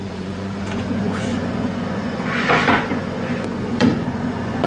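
Countertop oven door opened and a baking tray of chicken and vegetables slid in, giving four sharp clattering knocks, the loudest about four seconds in, over a steady low hum.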